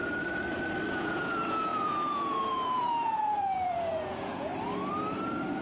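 Fire truck siren wailing: it rises, falls slowly over about three and a half seconds, and winds up again near the end, over a steady low rumble.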